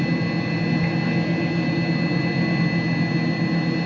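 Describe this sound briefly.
Steady low hum and hiss with two faint, thin high tones held throughout.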